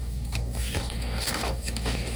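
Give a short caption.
Pokémon trading cards handled on a tabletop: soft sliding and clicking as cards are set down and gathered up.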